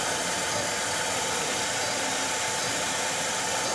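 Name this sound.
CNC router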